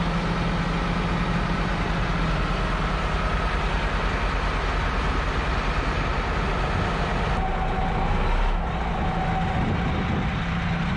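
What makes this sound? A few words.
engine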